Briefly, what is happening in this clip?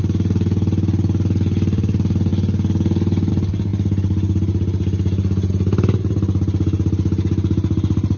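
Small 125cc ATV engine running steadily at an even, unchanging speed, with no revving.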